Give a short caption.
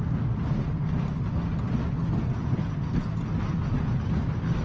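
A Heyn-built Berg- und Talbahn roundabout running, a steady rumble and clatter of its cars and gearing as they roll over the undulating track.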